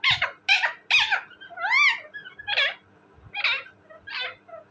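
Indian ringneck parakeet giving a rapid series of short, shrill calls. About one and a half seconds in comes one longer call that rises and falls in pitch, and the calls then come further apart and grow softer.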